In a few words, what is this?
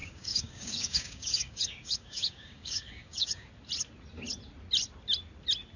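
bird chicks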